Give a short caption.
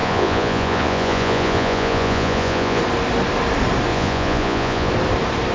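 Steady hiss and low hum of air conditioning in a large indoor hall, with a faint steady tone running through it.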